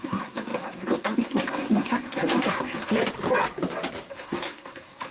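Dog whining in short, repeated whines, mixed with scattered clicks and taps.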